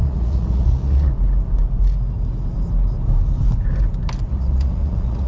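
Steady low rumble of a car driving, heard from inside the cabin, with a couple of faint clicks about four seconds in.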